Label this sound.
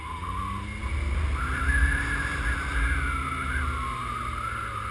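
motorcycle engine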